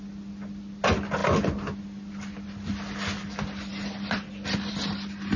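A few light knocks and clicks over a steady low hum, with the loudest cluster about half a second in and single smaller clicks later.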